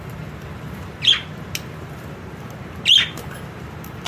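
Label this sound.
budgerigar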